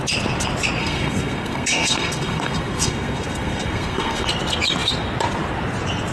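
A tennis ball bouncing and tapping on a hard court: a scattering of sharp, short taps at uneven intervals, with faint voices in the background.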